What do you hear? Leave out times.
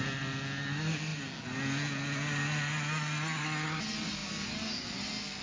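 Small mini dirt bike engines revving up and down, the pitch rising and falling through the gears as the bikes take the corner.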